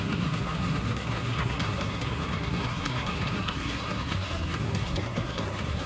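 Steady low rumble of a running engine, unchanging throughout.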